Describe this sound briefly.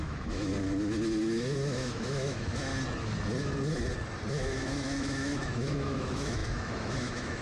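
Yamaha YZ250 two-stroke dirt bike engine revving hard, its pitch climbing and dropping several times as the throttle is worked, heard from the rider's helmet camera with a rush of wind noise.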